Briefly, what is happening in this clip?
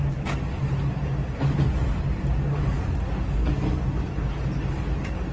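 Diesel railcar running along the line: a steady engine and running hum with scattered sharp clicks from the wheels over rail joints.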